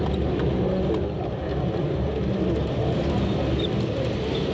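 Background hubbub of a busy exhibition hall: many indistinct voices murmuring over a steady low rumble.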